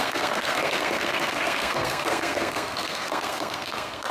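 Audience of schoolchildren and staff applauding: dense clapping that gradually thins out and fades toward the end.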